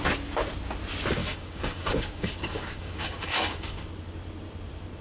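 Scattered light knocks and clicks of someone moving about a workshop and handling things. The loudest knock comes about three and a half seconds in; after that there is only faint room tone.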